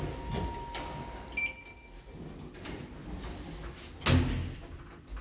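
Hiss i Skåne (ThyssenKrupp) traction elevator car after a floor call: its sliding doors shutting, with a thud at the start, a steady tone for about two seconds, a short high beep about one and a half seconds in, and a second, louder thud near the end.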